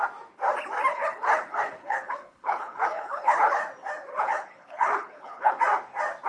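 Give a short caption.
Dogs barking at a distance.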